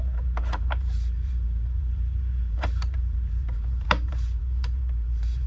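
Light clicks and taps as a DDR4 memory module is pushed into a memory slot of a 2019 27-inch iMac, with a sharper click about four seconds in, over a steady low hum.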